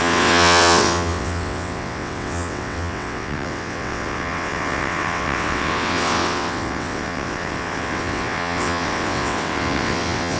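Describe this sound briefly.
Road traffic on a city street: cars driving past.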